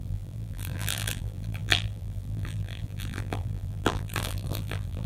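Paper rustling from a picture book being handled and a page turned: a string of short rustles starting about half a second in, with one sharper crackle about one and a half seconds in, over a low steady room hum.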